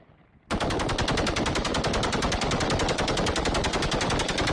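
Automatic gunfire: the tail of one burst at the very start, then, just under a second in, a single long burst of rapid shots, about ten a second, that runs for about four seconds before stopping.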